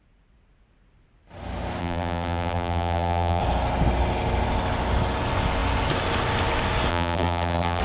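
A crab boat's engine and hydraulic crab block running steadily while a buoy and line are hauled, with water rushing along the hull. The sound comes in abruptly about a second in, after near silence.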